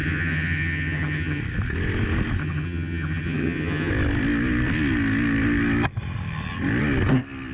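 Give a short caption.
Honda CRF250F four-stroke single-cylinder dirt bike engine racing, revving hard and backing off again and again as it is ridden through the corners and jumps of a motocross track.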